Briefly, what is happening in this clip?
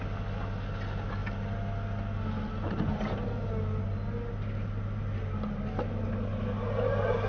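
CAT M314 wheeled excavator's diesel engine running steadily.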